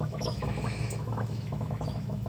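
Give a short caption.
Water gurgling and bubbling with many small crackling pops as a glass jar is emptied under the water of a tadpole tank, over a steady low hum.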